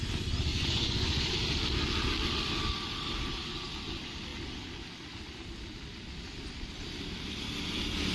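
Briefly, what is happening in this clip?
Road traffic.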